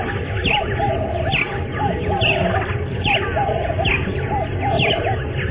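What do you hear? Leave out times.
A bird chirping over and over.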